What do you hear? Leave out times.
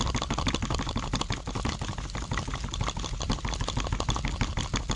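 Small electric motor of a homemade miniature concrete mixer, turning a tin-can drum of wet concrete, running steadily with a fast, even rattle.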